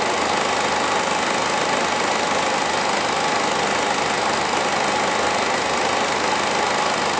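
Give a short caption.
Home-movie film projector running: a steady, unchanging mechanical whir of its motor and film transport.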